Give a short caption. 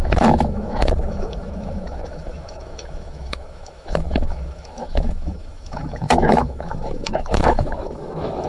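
Underwater.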